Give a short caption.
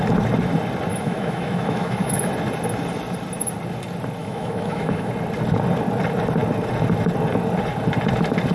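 Mountain bike riding fast downhill over a loose gravel and dirt trail: tyres rolling and crunching over stones, with the bike clattering and knocking over the bumps in a steady rush of noise.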